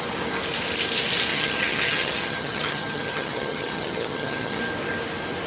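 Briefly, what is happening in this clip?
LeisuWash touchless car wash machine at work: a steady spray hiss over the hum of its pumps and motors.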